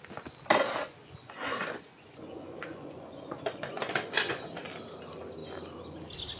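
Metal latch of a wooden field gate clanking and the gate knocking as it swings and shuts, a few sharp clinks about a second in, again near two seconds and around four seconds.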